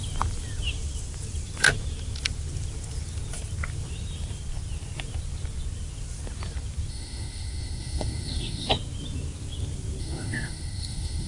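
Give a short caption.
A spinning rod and reel worked after a cast.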